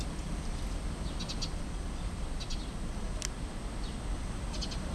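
Steady low outdoor rumble with small birds chirping in short high clusters every second or so. A single sharp click comes about three seconds in.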